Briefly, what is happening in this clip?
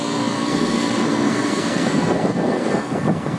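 A 40 hp Yamaha outboard motor runs steadily at cruising speed, driving the boat. Wind and water rush past, swelling now and then.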